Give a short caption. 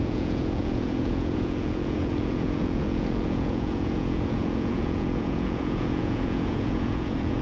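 Yamaha WR250R's 250 cc single-cylinder engine running at a steady pitch while riding at an even speed, with a heavy wind rumble on the microphone.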